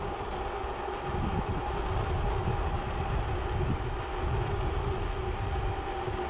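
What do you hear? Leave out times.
Wind buffeting the microphone of a camera on a moving bicycle: an uneven low rumble, with a steady whine from the ride running underneath.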